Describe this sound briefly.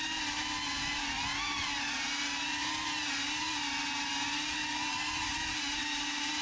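GEPRC Cinelog 35 cinewhoop drone in flight: its brushless motors and ducted propellers give a loud, steady buzzing whine.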